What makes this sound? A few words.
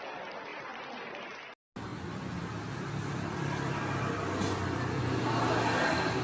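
motorcycle engine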